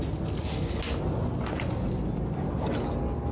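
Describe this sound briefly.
Irregular sharp clicks and knocks from hand work on wooden roof trusses, over a steady low rumble.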